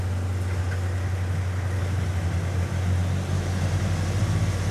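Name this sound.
diesel train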